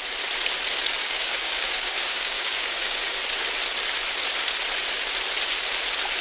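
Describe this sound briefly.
Steady heavy rain falling on a corrugated tin roof, a dense even patter and hiss, with three brief slight dips in level.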